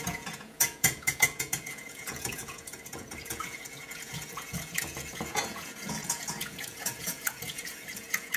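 Wire whisk beating an egg wash of eggs, water and hot sauce in a glass bowl: quick, uneven clicking of the whisk wires against the bowl.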